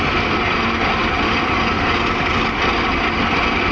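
Malkit combine harvester's engine and machinery running steadily, an even mechanical drone with no breaks.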